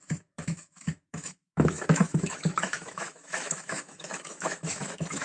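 Wooden spoon stirring dry yeast into a liquid in a plastic bowl. There are a few separate strokes at first, then fast, continuous stirring from about one and a half seconds in.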